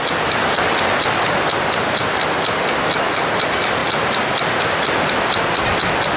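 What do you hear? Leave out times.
Clockwork timer of a rotating time-lapse camera head ticking steadily and fast, over a steady hiss.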